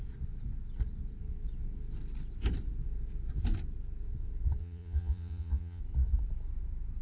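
A few sharp clicks and knocks as the trunk lid of a 1997 Honda del Sol is released and lifted open, over a steady low rumble.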